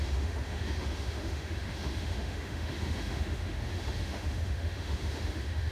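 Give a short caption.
Freight train of covered hopper cars rolling past close by: a steady low rumble with a regular clacking of wheels over rail joints.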